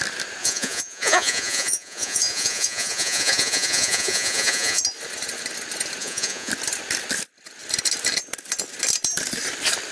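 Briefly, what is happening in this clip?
Socket ratchet clicking in rapid runs while undoing the bolts on an exhaust pipe flange, mixed with metal clinks and sharp knocks of the loosened steel exhaust pipe and tools.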